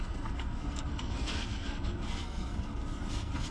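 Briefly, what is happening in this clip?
Steady low hum inside a car cabin.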